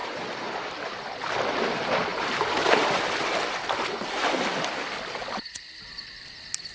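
Lake water splashing and sloshing in surges as an elephant wades through it. A little past two-thirds of the way in, this cuts off suddenly to a steady high chirring of insects.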